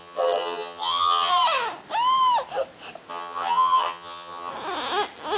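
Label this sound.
child crying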